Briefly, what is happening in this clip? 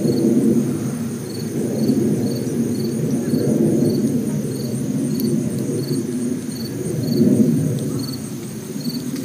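Insects calling in a grassy field: a steady high-pitched chorus.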